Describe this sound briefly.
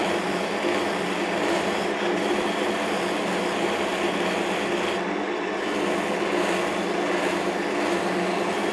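Wood lathe motor running steadily at speed with an unstitched cotton buffing wheel on the spindle, a wooden bowl pressed against the spinning cloth: buffing the surface with white compound. A steady hum with a rushing, rubbing hiss over it.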